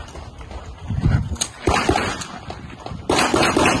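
Pistol shots fired in a practical-shooting stage: after a lull of about a second and a half, a quick pair of shots about two seconds in, then a faster string of about four shots near the end, each with a short echo.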